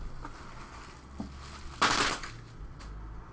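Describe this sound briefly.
Foil trading-card packs and packing material being handled in a cardboard hobby box: light clicks and rustles.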